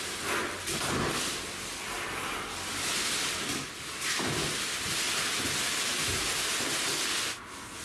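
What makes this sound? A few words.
plastic wrap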